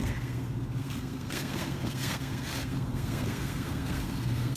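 Cloth rustling and swishing as school uniform trousers are lifted and turned over by hand, with a single thump just after the start, over a steady low hum.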